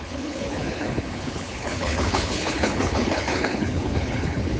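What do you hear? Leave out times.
Double-stack container cars of a long freight train rolling past at speed: a steady heavy rumble of steel wheels on the rails, with sharp clicks as the wheels cross the rail joints.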